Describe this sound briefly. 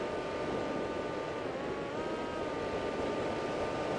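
Electric motor and propeller of an FPV RC flying wing, heard from its onboard camera.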